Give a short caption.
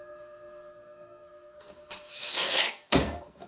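A metal tape measure and a rough-cut oak board being handled on a miter saw.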